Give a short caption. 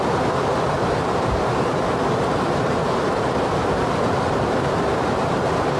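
Muscoot River water rushing steadily over a rocky riffle.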